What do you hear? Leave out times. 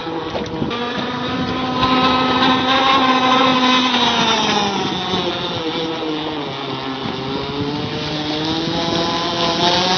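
Pro Boat Rockstar 48 radio-controlled catamaran's brushless electric motor whining at speed across the water. The pitch rises and falls with throttle and turns.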